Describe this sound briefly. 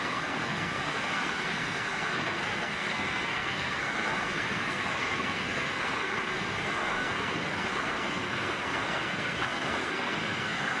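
A diesel-hauled container freight train approaching and passing, led by a BL class and a G class diesel-electric locomotive.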